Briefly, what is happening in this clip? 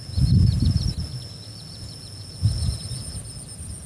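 Rice-field ambience: steady high buzzing and fast chirping trills, likely insects.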